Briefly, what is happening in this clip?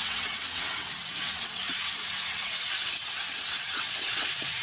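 Raw chicken pieces sizzling in hot oil and onion-garlic paste in an aluminium kadai. The sizzle swells as the meat goes in and settles into a steady hiss, with a metal spatula now and then knocking and scraping on the pan as the chicken is stirred.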